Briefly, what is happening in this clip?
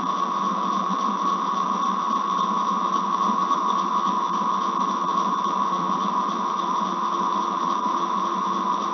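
Steady background hum: a constant whining tone over an even hiss, unchanging throughout.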